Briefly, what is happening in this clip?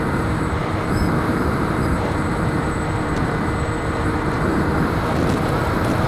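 Bixler 2 RC plane's electric motor and pusher propeller running steadily in flight, a constant whine with rushing air noise and a few brief crackles.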